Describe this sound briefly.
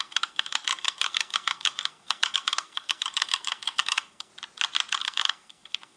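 Typing on a Keychron K2 75% mechanical keyboard with Gateron Red linear switches and ABS keycaps, held up in the hand rather than resting on a desk.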